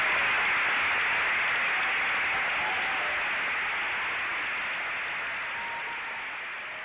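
Theatre audience applauding steadily after a concert, the applause slowly dying away.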